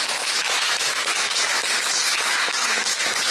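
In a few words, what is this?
applause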